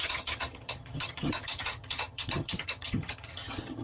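Aerosol spray paint can being shaken by hand, its mixing ball rattling in quick sharp clacks, about five a second.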